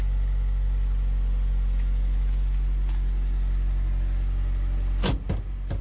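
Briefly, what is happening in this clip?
Honda Prelude 2.0 16v's four-cylinder engine idling steadily, heard from inside the cabin.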